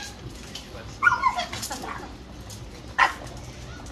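A French bulldog giving short barking calls: a loud one with falling pitch a little over a second in, a few weaker ones after it, and a single sharp bark about three seconds in.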